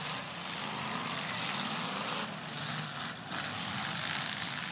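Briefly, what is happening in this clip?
Several demolition derby cars' engines running loud and continuously together, their pitch rising and falling as they rev, over a dense exhaust roar.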